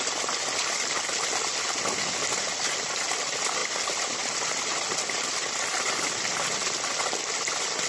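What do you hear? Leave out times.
Steady rushing noise of running water, even and unbroken throughout.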